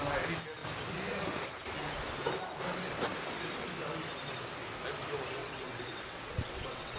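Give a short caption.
Insects chirping in tall grass.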